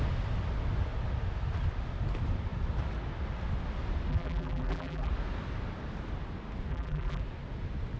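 Wind buffeting the microphone: a loud, steady low rumble, with a few faint clicks.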